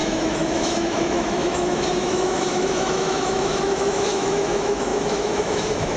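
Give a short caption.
Vintage Moscow Metro train pulling away and accelerating along the platform: its electric traction motors whine steadily higher in pitch over a loud running rumble.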